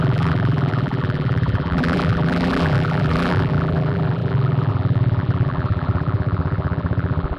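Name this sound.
tractor engine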